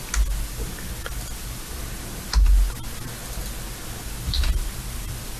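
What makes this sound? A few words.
computer mouse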